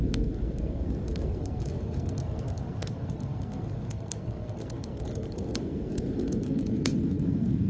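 Snowstorm wind, a low rushing sound that eases about halfway through and builds again near the end, with scattered light ticks and clicks throughout.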